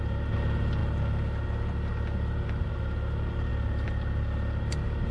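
Boat engine running steadily at trolling speed, a low, even drone, with a couple of faint clicks near the end.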